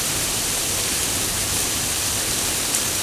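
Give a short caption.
Thunderstorm: steady rain hiss.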